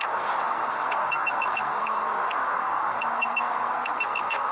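Metal detector giving short, high beeps at one pitch, irregularly and in quick runs, over a steady hiss. The beeps show that the target lies in the clod of dug-out soil rather than in the hole.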